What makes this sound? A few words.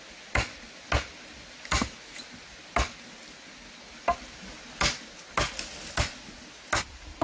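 chopping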